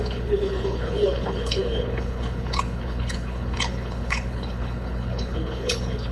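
Close-up mouth sounds of a person chewing a pan-fried chive dumpling: soft, wet smacks and clicks at irregular intervals.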